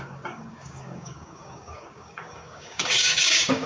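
Metal spatula scraping around the inside of an empty aluminium wok: a few faint taps, then a loud scraping stroke about two and a half seconds in and another near the end.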